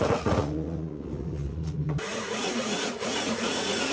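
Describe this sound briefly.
Cordless drill driving screws into pallet wood in three runs, the motor speeding up and slowing with the trigger. Between the runs, wooden pieces knock and clatter as they are handled.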